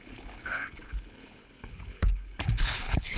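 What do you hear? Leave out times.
Dirt bike being ridden over rough woods trail.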